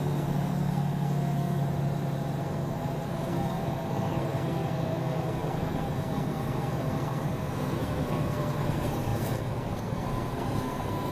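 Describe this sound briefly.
Mercedes-Benz Citaro city bus under way, heard from inside the passenger cabin: a steady engine and drivetrain hum with road noise.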